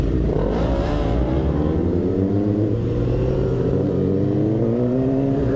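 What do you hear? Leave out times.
Motorcycle engine accelerating through the gears.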